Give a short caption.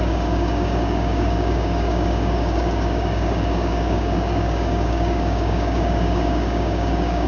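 Steady, unchanging mechanical hum with a constant whine above it.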